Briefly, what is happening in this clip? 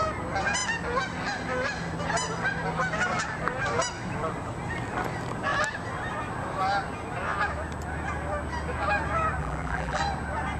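A large flock of geese flying overhead, honking constantly: many overlapping calls that form a continuous chorus.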